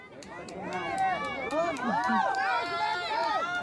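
Several children's voices shouting and cheering at once, overlapping, getting louder about a second in.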